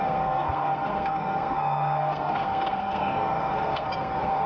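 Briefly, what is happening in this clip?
Electric hydraulic pump of a shop press running steadily with a constant whine, its lower hum shifting in level several times, and a few light metal clicks.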